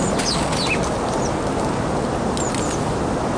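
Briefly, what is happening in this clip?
A flock of house sparrows chirping at a seed feeder: many short, scattered chirps with a few sharp clicks. The chirps sit over a steady low background rumble.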